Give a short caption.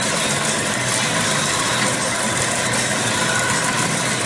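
Rostock delta 3D printer running a print: its stepper motors whine in several steady tones as the carriages move the print head, over a constant fan hum.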